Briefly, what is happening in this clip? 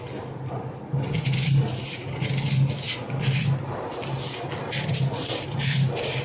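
Large steel tailoring scissors cutting through newspaper, a paper pattern being cut out along marked lines: a run of irregular snips with paper handling, over a low steady hum.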